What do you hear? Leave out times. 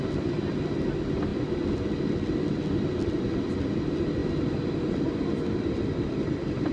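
Steady engine and airflow rumble inside the cabin of a Boeing 777-200 on final approach.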